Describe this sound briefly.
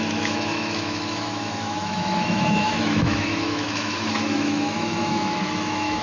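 Gtech AirRam K9 Mk2 cordless upright vacuum cleaner running on carpet, its motor and brush bar making a steady whine over a hiss, wavering slightly in pitch as it is pushed back and forth. A few sharp clicks break in now and then as it sweeps up the scattered debris.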